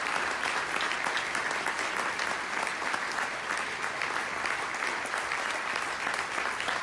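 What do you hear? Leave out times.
Audience applauding: a roomful of people clapping steadily.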